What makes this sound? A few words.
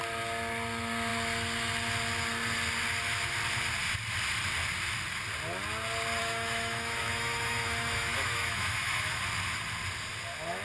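jet ski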